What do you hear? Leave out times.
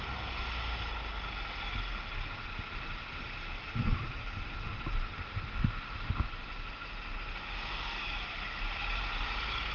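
Motorcycle engine running in city traffic, its revs rising and falling several times, with wind rushing over the microphone. A few sharp knocks stand out.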